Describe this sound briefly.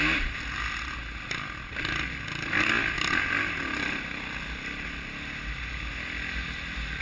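Dirt bike engine running at speed, revving up and falling back again and again, with wind rumbling on the microphone.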